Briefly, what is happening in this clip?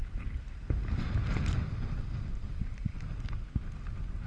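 Wind buffeting the camera's microphone: a gusty, uneven low rumble that swells and eases.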